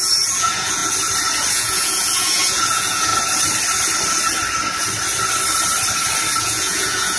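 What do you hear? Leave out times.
Sawmill band saw running and sawing a medang log: a loud, steady high hiss with a thin steady whine underneath, unbroken throughout.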